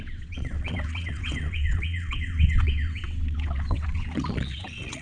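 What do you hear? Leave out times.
Kayak paddle strokes dipping and splashing in shallow water, with occasional short knocks, over a steady low hum.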